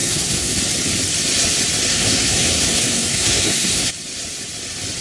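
Indian National Fireworks Ashrafi Koti fountain firework spraying sparks with a loud, steady hiss. The hiss drops abruptly in level about four seconds in and carries on more quietly.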